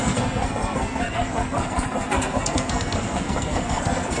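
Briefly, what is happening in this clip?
Hot-bulb tractor engines idling steadily, with an even low rhythmic beat.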